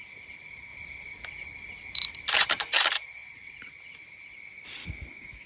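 DSLR camera taking photos: a short autofocus beep, then a rapid series of about five shutter clicks a little past halfway. Crickets chirp steadily underneath.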